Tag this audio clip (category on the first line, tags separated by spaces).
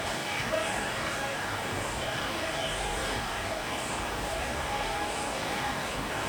Soundscapes > Nature
cowbells field-recording grassland water